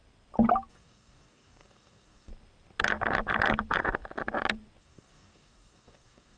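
Splashes and knocks as objects drop into the water of an ice-fishing hole, heard from an underwater camera: one short knock under half a second in, then a rapid cluster of sharp splashing clicks for about two seconds from about two and a half seconds in.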